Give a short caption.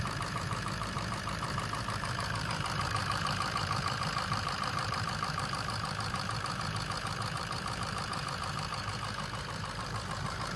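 Ford F-250's 6.0-litre Power Stroke turbo diesel V8 idling steadily, heard close up in the open engine bay, with a rapid, even diesel clatter.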